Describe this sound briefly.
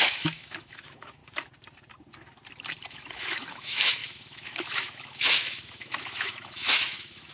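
Muddy ditch water being bailed with a plastic bucket.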